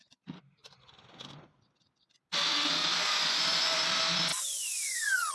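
A few light knocks and clicks, then a compact wood trimmer (palm router) starts abruptly and runs at full speed for about two seconds. It is switched off and winds down with a falling whine that fades near the end.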